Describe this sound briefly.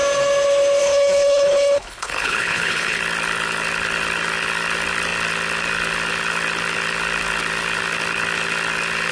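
Small DC motors of a toy borewell drilling rig and its mini water pump running.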